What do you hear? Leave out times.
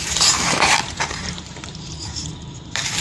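A spoon stirring chopped fruit, macaroni and slivered almonds in a plastic bowl.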